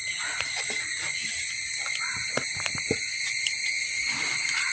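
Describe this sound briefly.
Steady high-pitched insect chorus, several droning tones held at once.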